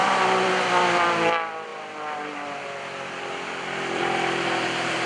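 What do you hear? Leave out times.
Pitts S-1S aerobatic biplane's four-cylinder engine and propeller running at power.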